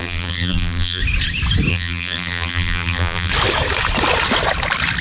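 Water splashing and trickling as a hooked bass is reeled in to the boat, with scattered short ticks and taps.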